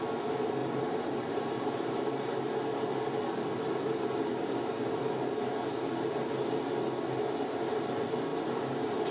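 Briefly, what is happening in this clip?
Blowtorch roaring steadily as its flame is played into the forge's coal and paper to light the fire.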